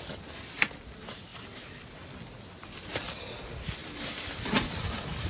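Insects chirring steadily in summer, with a sharp click about half a second in, a few fainter clicks, and low shuffling that grows near the end.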